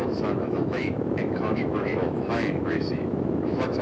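Steady low rumble with indistinct, overlapping voices.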